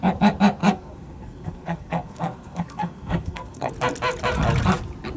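Flock of white domestic geese honking noisily in quick short calls, with a burst of calls about half a second in and a busier run around three and a half to four and a half seconds in.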